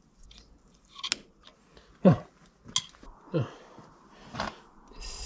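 Metal parts of a slurry tanker vacuum pump being handled and fitted back together by hand: a handful of sharp clicks and knocks, two of them with a brief falling squeak.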